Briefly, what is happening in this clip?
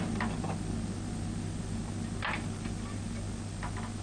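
A few faint, scattered clicks and taps over a low steady hum.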